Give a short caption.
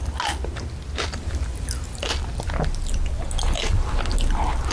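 Close-miked mouth sounds of eating ice cream with crunchy mix-ins: chewing and crunching, with many sharp, irregular wet clicks and smacks.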